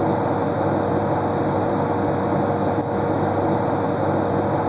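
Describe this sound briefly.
Electrolux Power Force EPF 66RR vacuum cleaner's motor running steadily.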